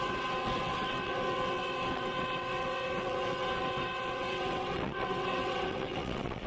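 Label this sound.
train horn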